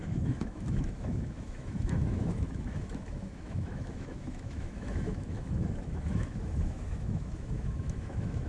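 Mobility scooter driving over rough, tussocky grass, with wind buffeting the microphone: an uneven low rumble and noise with no clear motor tone.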